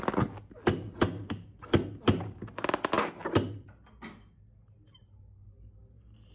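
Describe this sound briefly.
Balloons and slime being handled: a rapid run of rubbery squeaks and crackles.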